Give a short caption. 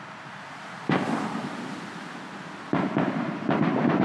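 Aerial firework shells bursting.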